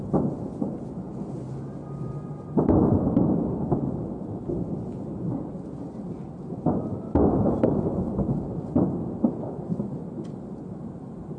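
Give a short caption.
Distant aerial fireworks shells bursting in a salute display.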